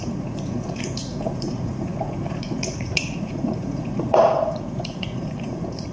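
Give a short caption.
Thick yogurt-and-spice marinade being stirred in a glass bowl: soft wet squelching, with three louder knocks of the utensil against the bowl spread through.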